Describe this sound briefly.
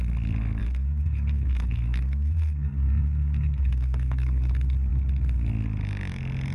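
Polaris snowmobile engine running under way, steady for long stretches, its pitch dipping and rising again several times as the throttle is eased and reopened.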